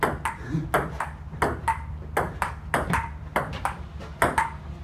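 Table tennis ball clicking off the bats and the outdoor table in a quick back-and-forth rally. The clicks come two or three a second, often in close pairs of a hit and a bounce, each with a short hollow ring.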